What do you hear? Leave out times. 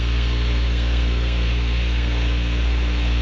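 Pressure-pot sandblaster nozzle blasting a motorcycle rim inside a blast cabinet: a loud, steady hiss of air and grit striking the metal, over a deep steady hum.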